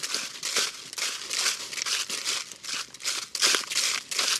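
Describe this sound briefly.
Footsteps crunching and rustling through forest undergrowth: an irregular, unbroken run of crisp crackles.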